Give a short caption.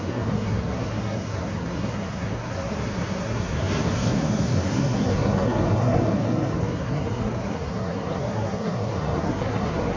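Sea surf.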